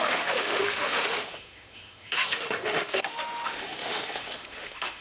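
Water caltrops being washed in a large aluminium pot of water: the water splashes and sloshes as a metal ladle stirs and scoops them, with short knocks and clinks of the ladle. The splashing eases off for a moment a little after a second in, then picks up again.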